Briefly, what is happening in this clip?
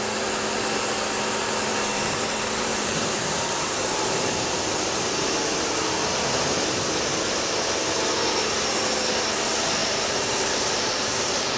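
Electric pressure washer running, its jet spraying water onto a car's bonnet and front bumper to rinse off a spray-on sealant: a steady hiss of water over the hum of the pump motor.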